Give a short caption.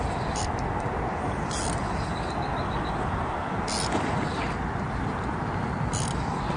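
Spinning reel's drag giving line in about half a dozen short, high-pitched buzzes as a hooked fish pulls against the light rod, over a steady low noise.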